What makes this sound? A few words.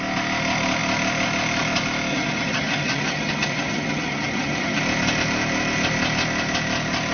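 motorcycle engine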